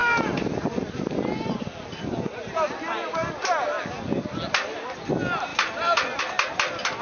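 Shouted voices from players and the sideline at a youth football game. A quick run of sharp clicks comes about three-quarters of the way through, with a few single clicks before it.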